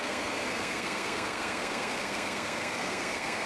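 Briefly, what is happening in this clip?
Paxman 12YJ V12 diesel engine running steadily on a test bed during its final test.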